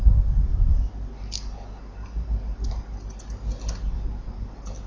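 Computer keyboard typing: a scattering of separate keystroke clicks as a short word is typed, over a steady low hum, with a louder low rumble near the start.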